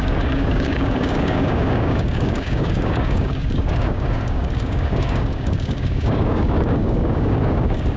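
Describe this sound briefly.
Wind rumbling on the microphone and rolling noise from a mountain bike being ridden at speed.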